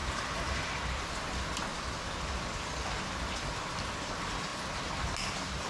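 Steady rain falling, with two sharp clicks, one about one and a half seconds in and a louder one near the end.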